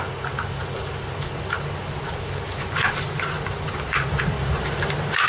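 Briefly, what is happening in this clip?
A screwdriver tip prying at the plastic and metal case of a VooPoo Drag 2 vape box mod, giving a few scattered sharp clicks and snaps.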